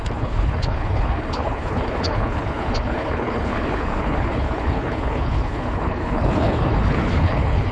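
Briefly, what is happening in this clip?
Traffic and road noise heard from a moving bicycle: a steady low rumble under a broad noise haze.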